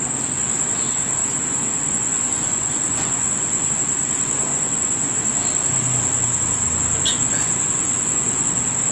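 A steady, unbroken high-pitched insect trill, with a single soft click about seven seconds in.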